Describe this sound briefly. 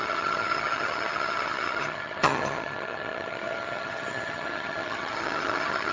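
Knuth SSB 35 Xn drill press running with steady tones from its drive, drilling under automatic power feed.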